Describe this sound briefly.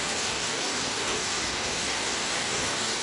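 Steady rush of heavy rain and floodwater running through a street, an even, unbroken wash of water noise with no let-up.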